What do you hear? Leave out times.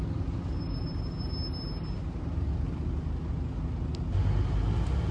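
Scania N230UD double-decker bus's five-cylinder diesel and road noise heard from the upper deck while under way: a steady low drone. The engine note dips and rises a couple of times as the bus eases off and picks up speed again.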